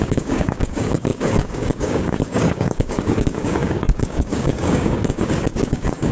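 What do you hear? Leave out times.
Fireworks display: a rapid, dense barrage of reports.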